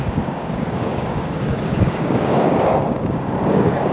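Car traffic passing on a road, a steady tyre-and-engine wash that swells a little as a car goes by near the middle, with wind buffeting the microphone.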